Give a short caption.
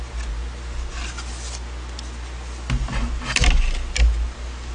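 Thin plywood cutouts sliding and being turned on a cutting mat, with soft scrapes.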